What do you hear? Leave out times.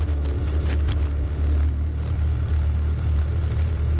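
An off-road vehicle's engine running steadily as it climbs a rough dirt trail, with a heavy low rumble and scattered knocks from the bumps.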